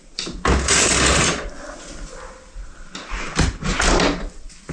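Knocks and clatters of drain-cleaning gear, a cable drum and a vacuum hose, being carried and handled, with a brief rushing noise about a second in and a short high beep near the end.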